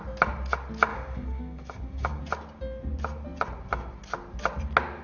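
Chef's knife finely mincing shallots on a wooden cutting board: a brisk, even run of blade knocks on the wood, about three to four a second.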